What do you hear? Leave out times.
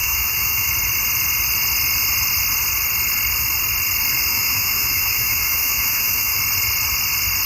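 Steady night chorus of crickets and other insects, several unbroken high-pitched trilling bands at different pitches.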